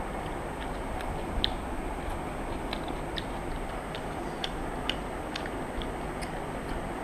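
Eating by hand from brass plates: scattered small clicks and ticks at irregular intervals, from chewing and from fingers working food on the metal plates, over a steady background hiss.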